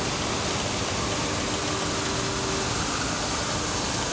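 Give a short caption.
Steady machinery noise of a running bubble-film sheet extrusion line: an even, hiss-like din with a faint steady hum that fades in and out.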